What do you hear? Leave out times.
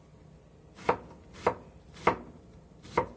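Kitchen knife chopping a peeled vegetable into chunks on a wooden cutting board.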